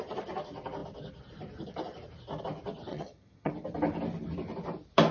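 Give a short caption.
Crayon scribbling on paper, colouring in grass, alongside a low steady pitched sound that comes in three stretches.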